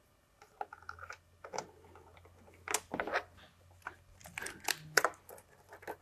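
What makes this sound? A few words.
power driver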